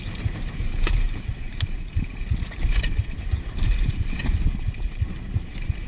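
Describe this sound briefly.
Downhill mountain bike descending a rough dirt trail, heard from a camera worn by the rider. Wind buffets the microphone over a steady rumble of tyres and suspension on the ground, with scattered rattles and knocks from the bike.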